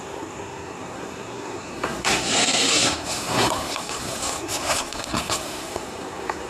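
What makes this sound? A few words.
spray can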